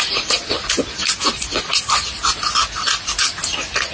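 Close-up eating sounds: wet chewing, lip-smacking and crunching of raw vegetables such as chili pepper, as irregular clicks and smacks several times a second.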